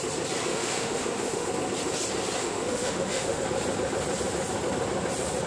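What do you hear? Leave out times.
Pressure washer running steadily: a motor-driven pump humming under the hiss of the water jet hitting a motorbike.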